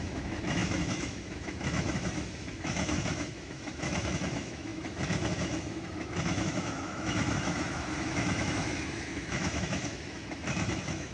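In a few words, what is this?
freight train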